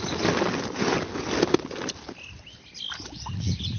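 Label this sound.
water splashing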